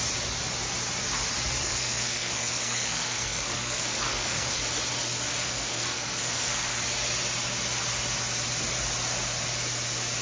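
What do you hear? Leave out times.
A steady machine hum.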